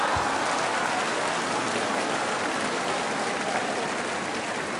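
Sumo arena crowd cheering and clapping just after a bout ends, the noise slowly dying down.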